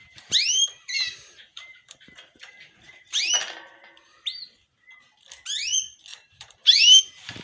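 Domestic canaries calling: sharp rising chirps, about six of them, with a short rattling trill about a second in, the loudest chirp near the end. Rustling from the cage being handled comes in at the very end.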